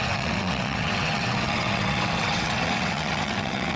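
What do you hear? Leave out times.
Lifted mud-bog trucks' engines revving hard as they drive through a deep mud pit.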